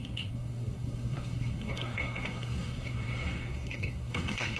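Light clicks and rustles of hands handling a 3D printer extruder assembly while the thermistor probe and its wire are worked out of the hotend. The clicks are scattered, with a small cluster near the end, over a steady low hum.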